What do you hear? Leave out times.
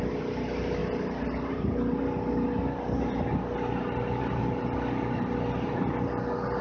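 Motorboat engine running at cruising speed: a steady drone over the rush of water and wind as the boat travels.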